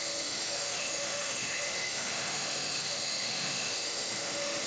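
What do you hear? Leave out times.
Paint brush handle making machine running: electric motors and spinning cutters turning wooden handle blanks. It makes a steady dense hiss with several held tones over it, without a break.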